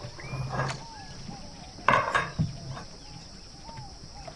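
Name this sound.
rolling pin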